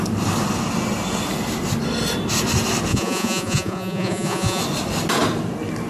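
A person eating close to the microphone: two short, sharp breaths near the end, the second louder, after a soft bump a little past two and a half seconds in, over low room noise.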